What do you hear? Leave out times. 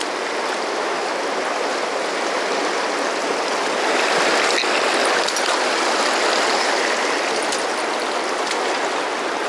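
Fast river water rushing over rocks and riffles, a steady, full rush.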